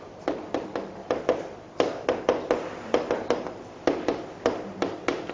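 Chalk writing on a chalkboard: an irregular run of quick, sharp taps, about four a second, as each stroke strikes the board.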